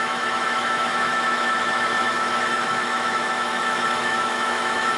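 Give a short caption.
Makita electric rotary polisher running steadily with a green foam pad, buffing resin polish into a quartz countertop: an even motor whine.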